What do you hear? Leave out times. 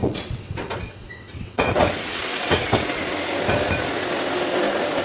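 Flat steel bars clinking and clanking as they are set down and shifted on a welded steel grill frame on a concrete floor.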